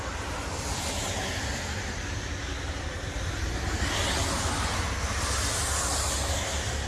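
Road traffic going by on wet pavement: tyre hiss swells about a second in and again, louder, from about four seconds, over a steady low rumble.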